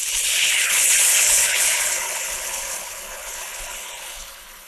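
Vegetable broth poured into a hot Dutch oven over roasting onions and tomato paste, hitting the pot with a loud hiss and sizzle that dies down over the next few seconds.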